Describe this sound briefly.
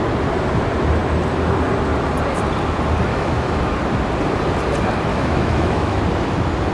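Steady low rumble of outdoor city background noise.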